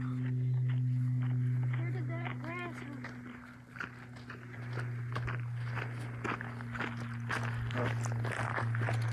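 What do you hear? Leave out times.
Footsteps running and scuffing over dry grass and dirt while chasing grasshoppers. Under them runs a steady low hum that sinks slowly in pitch.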